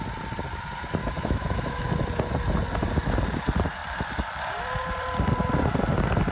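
Wind buffeting the microphone during a zipline ride, with a steady whine from the trolley's pulleys running along the steel cable. The rumble grows louder through the ride and drops away just before the end.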